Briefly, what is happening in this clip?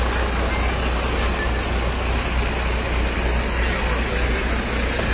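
A vehicle engine running steadily, a continuous low rumble under outdoor background noise, with faint voices.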